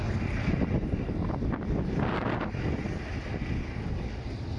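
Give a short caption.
T-72 tank's V-12 diesel engine running as it drives past on its tracks, with wind rushing over the microphone.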